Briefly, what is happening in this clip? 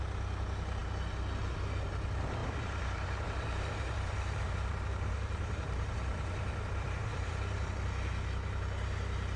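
1970 Ford 3000's 2.9-litre three-cylinder diesel engine running at a steady speed: a constant low drone that holds one pitch throughout.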